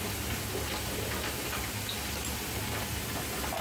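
Potato wedges shallow-frying in hot mustard oil: a steady sizzle with scattered small pops and crackles, the loudest just before the end.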